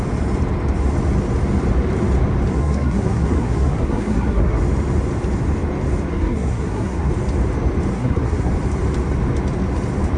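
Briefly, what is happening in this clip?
Steady low rumble of a Mercedes truck's engine and road noise, heard inside the cab while driving, with no change in pitch or level.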